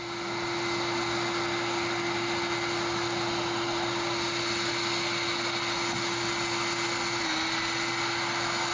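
A homemade bee-vac, a shop vacuum, runs steadily with a high hiss and a held motor hum while it sucks bees off the comb through its hose. It spins up at the start, and near the end it is switched off, its pitch falling as the motor winds down.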